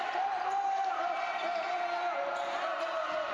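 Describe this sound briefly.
Basketball game on a hardwood court: the ball bouncing on the floor, with many short squeaks scattered throughout, the kind rubber-soled basketball shoes make on hardwood, and voices calling on the court.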